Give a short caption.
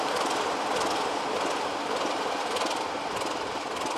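Class 24 diesel locomotive running steadily at low speed as it passes, with its wheels clicking over the rail joints.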